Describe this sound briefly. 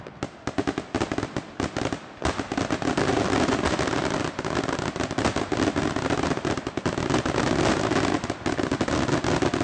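Daytime aerial fireworks shells bursting in a dense, continuous barrage of bangs and crackling reports.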